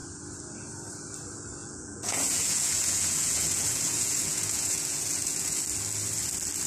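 A pancake frying in a hot non-stick pan, with a faint sizzle at first. About two seconds in, a sudden much louder sizzle starts, as the pancake is turned and its raw side lands on the hot pan, and it carries on steadily.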